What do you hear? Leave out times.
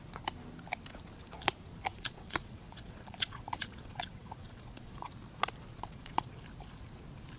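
Close-up chewing and biting of cooked chicken on the bone: irregular sharp crunches and smacks scattered throughout, a few of them markedly louder than the rest.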